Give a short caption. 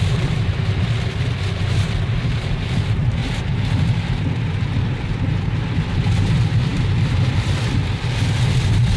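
Heavy rain falling on a moving car's windshield and body, heard inside the cabin over a steady low rumble of road and engine.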